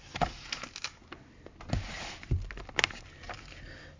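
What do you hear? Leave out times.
Pages of a Bible being turned and the book handled.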